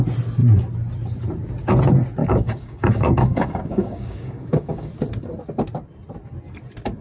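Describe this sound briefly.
Scattered light clicks and knocks of pliers and the clutch pedal's pushrod linkage being worked by hand, while the clutch pedal free play is adjusted.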